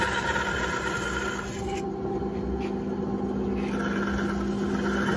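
WEN 3959 9-inch benchtop band saw running without a cut, its 2.5-amp motor humming steadily while the blade spins.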